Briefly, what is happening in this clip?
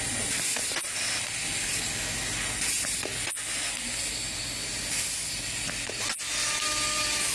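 Hitto pneumatic self-vacuum blind rivet gun running on compressed air: a steady hiss from its mandrel-suction vacuum.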